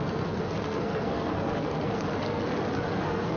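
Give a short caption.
Engine of a small motorised rail vehicle running steadily as it travels along the track, a constant loud drone with a steady hum.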